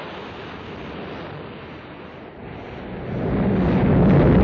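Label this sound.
rocket launch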